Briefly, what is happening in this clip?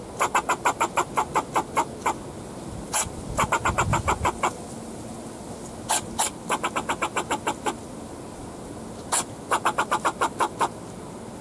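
Fox squirrel barking.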